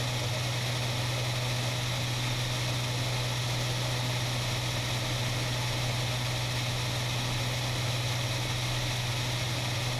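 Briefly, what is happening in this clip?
Beriev Be-103 seaplane in steady cruise: its twin piston engines and propellers make a constant low drone, with a wide steady hiss of airflow over it and no change in pitch.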